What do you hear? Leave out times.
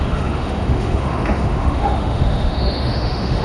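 A herd of horses moving about on grass, with soft hoof steps over a steady background noise and a few faint high chirps.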